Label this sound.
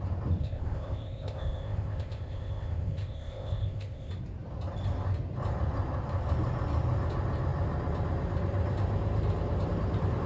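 bus engine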